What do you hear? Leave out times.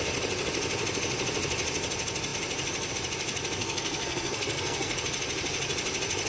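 Helicopter running close by.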